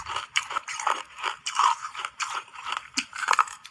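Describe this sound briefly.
Teeth biting and crunching a slab of purple ice frozen in a honeycomb-patterned tray, ASMR-style: a rapid, dense run of crisp crackles and crunches.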